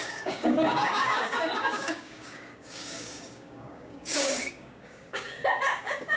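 Laughter and chuckling, with a man blowing hard into a long, thin uninflated modelling balloon: a hissing puff a little past the middle and a sharper blast about four and a half seconds in.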